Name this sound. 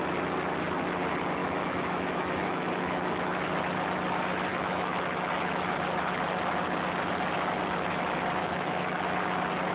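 mower engine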